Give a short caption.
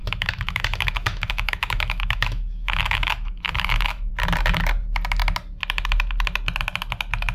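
Typing on a modded Keychron K12 60% mechanical keyboard: a fast, dense run of keystroke clacks with a couple of brief pauses.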